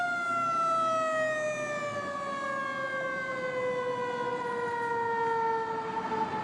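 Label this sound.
siren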